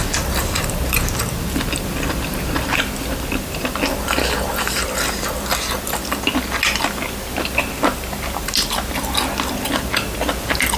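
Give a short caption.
A person chewing and eating close to the microphone: wet mouth sounds with many short clicks and smacks, a few sharper ones later on, as boiled pork offal and green papaya salad are eaten.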